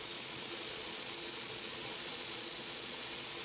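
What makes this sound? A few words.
gas turbine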